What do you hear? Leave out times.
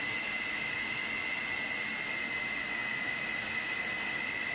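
Wind rushing over the canopy of an SZD-50 Puchacz glider flying at about 100 km/h, heard inside the cockpit: a steady, loud rush with a constant high whistle.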